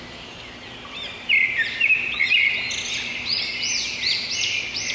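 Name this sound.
bird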